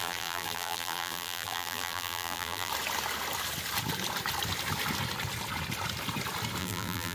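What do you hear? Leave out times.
Water pouring from a pipe into a basin of water.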